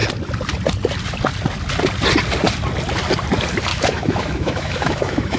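A dog's legs and paws splashing in shallow water as it wades and paws at the surface: irregular splashes and sloshing with small plinking drips, one sharper splash about a second in.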